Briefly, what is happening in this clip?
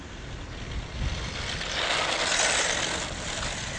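Wind buffeting the microphone in a steady low rumble.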